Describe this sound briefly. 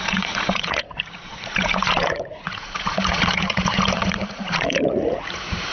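Water splashing and spattering close to the camera as a swimmer moves through a waterfall pool.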